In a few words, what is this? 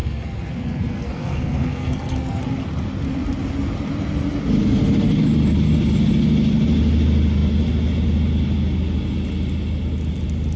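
RC crawler motor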